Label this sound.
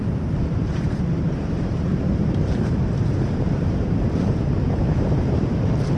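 river rapid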